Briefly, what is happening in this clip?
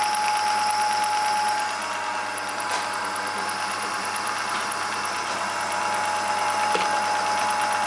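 Homemade metal lathe running with a steady motor and gear whine.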